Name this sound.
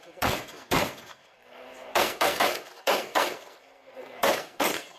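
pistol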